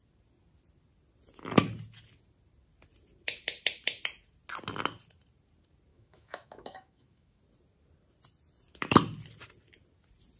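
Small plastic cups being handled over a bowl of slime as glitter and beads are shaken out of them: separate knocks, taps and rattles, with a quick run of ticks about three and a half seconds in and the loudest knock about eight and a half seconds in.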